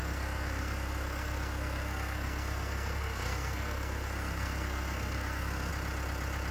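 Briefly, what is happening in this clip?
SkyTrak 10054 telehandler's diesel engine running steadily at idle.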